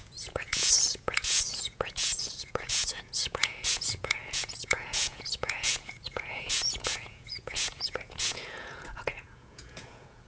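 Plastic trigger spray bottle spritzing in short, sharp bursts, about two a second, with soft whispering between them. The spritzing stops about nine seconds in.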